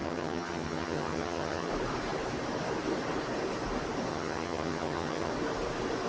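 Steady rushing background noise of a commercial kitchen.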